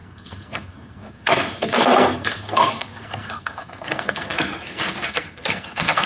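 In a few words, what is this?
scrubbing metal part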